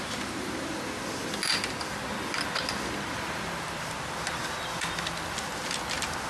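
Small sharp clicks and taps as a screwdriver works the lock screw of a laptop's CPU socket with the processor seated in it: a loud double click about one and a half seconds in, three quicker clicks near three seconds, one more around five seconds, over a steady background hiss.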